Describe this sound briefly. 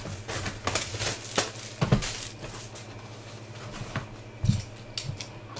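A box of trading cards being opened and its packs handled by hand: an irregular run of light clicks, taps and rustles of cardboard and packaging.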